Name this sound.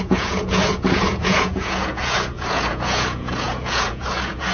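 hand saw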